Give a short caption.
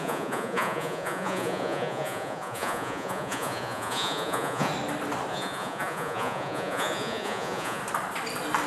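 Table tennis balls clicking off bats and tables in rallies, with taps coming from several tables at once, over a steady background of many voices talking.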